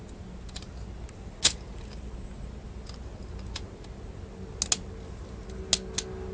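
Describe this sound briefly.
LEGO Technic plastic parts clicking and snapping as pieces are pressed together by hand.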